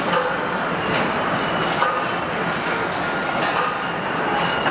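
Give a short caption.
Steady machinery din of a car assembly line, with short high squeaks and brief bursts of hiss scattered through it.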